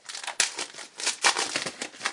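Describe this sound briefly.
Trading card pack wrapper crinkling as it is torn open and handled.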